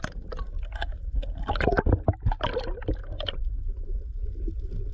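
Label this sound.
water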